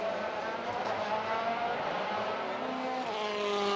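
Citroën DS3 WRC rally car's 1.6-litre turbocharged four-cylinder engine at full racing load, its note rising and falling through the gears. About three seconds in it revs up sharply and holds a high pitch.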